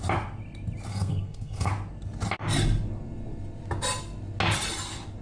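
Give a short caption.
Large cleaver-style kitchen knife chopping ginger and garlic on a bamboo cutting board.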